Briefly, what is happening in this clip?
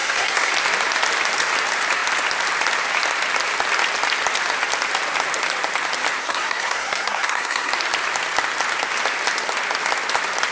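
Audience applauding steadily in a concert hall: a dense, sustained wash of hand claps.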